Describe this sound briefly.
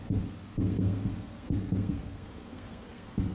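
Whiteboard marker knocking against a whiteboard during handwriting.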